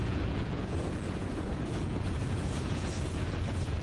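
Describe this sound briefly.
Freight train of enclosed autorack cars rolling past close by: a steady, loud rumble of wheels on rail.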